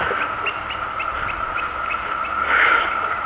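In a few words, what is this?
frogs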